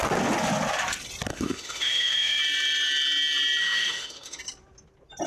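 A scooter crashing into a tipper truck: wind and road noise while riding, a sharp impact about one and a half seconds in, then a loud, steady, high-pitched screech for about two seconds that dies away, followed by a few faint knocks.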